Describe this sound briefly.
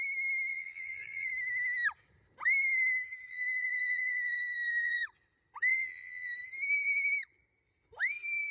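A girl screaming in long, very high, held screams as she rides down a tube slide.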